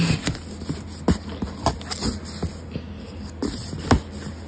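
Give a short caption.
Cardboard box flaps being folded back and handled, with irregular rustles, taps and knocks as a plastic toy car inside the box is touched and shifted.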